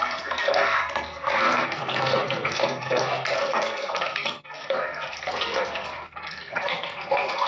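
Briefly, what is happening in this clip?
Water running and splashing in a steel sink.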